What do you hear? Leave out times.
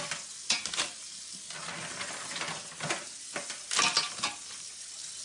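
Mussel shells clicking and scraping in clusters as they are handled and cleaned at a kitchen sink, over a steady hiss of running tap water.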